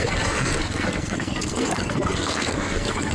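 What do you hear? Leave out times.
A small boat's engine running steadily, with water splashing and rushing along the hull.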